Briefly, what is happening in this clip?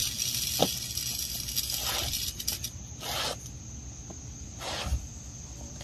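Outdoor ambience of insects droning steadily at a high pitch, with a low rumble underneath.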